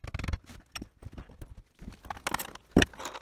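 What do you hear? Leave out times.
Scrapes, clicks and knocks of hand work on a chipboard bell wheel and its slotted steel channel frame.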